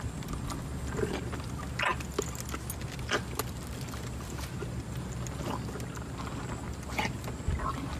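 A few light metallic clinks and clicks from a bridle's bit and hardware as it is fitted onto a horse's head, the loudest about two seconds in.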